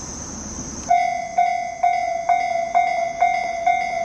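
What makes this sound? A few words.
freight train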